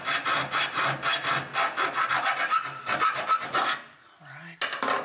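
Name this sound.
hand file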